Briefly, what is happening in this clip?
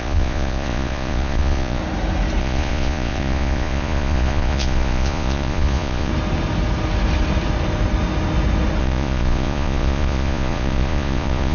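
Steady hum on the flight deck of a Boeing 747-400 taxiing after landing, with a steady tone over the rumble.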